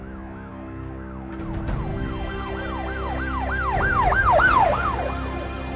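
Emergency siren wailing in a fast yelp, rising and falling about three times a second, growing louder to a peak about three and a half to four and a half seconds in, then fading away. A low steady drone runs underneath.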